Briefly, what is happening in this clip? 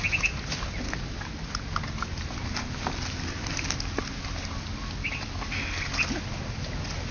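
Puppies squeaking in short, quick high clusters now and then, over scuffling and small clicks of paws in dry leaves and twigs.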